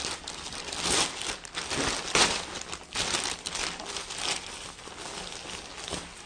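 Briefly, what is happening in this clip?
Plastic mail bag and plastic-wrapped clothing crinkling and rustling as the package is opened by hand.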